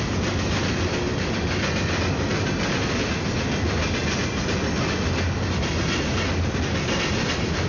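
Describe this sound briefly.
Empty open-top rock hopper cars of a freight train rolling steadily past, wheels clacking over the railroad diamond crossings over a constant loud rumble.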